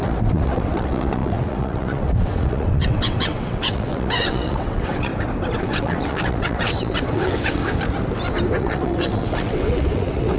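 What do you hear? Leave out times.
A flock of black-headed gulls squabbling over food, giving short harsh calls in quick clusters.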